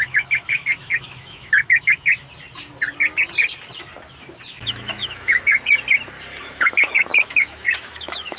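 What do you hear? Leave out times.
Young chicks peeping, high short chirps in quick runs that go on throughout.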